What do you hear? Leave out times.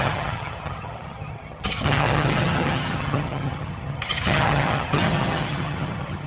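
Aerial firework shells going off in a display.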